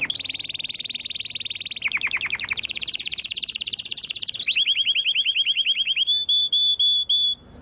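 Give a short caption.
Canary singing loudly in trilled tours.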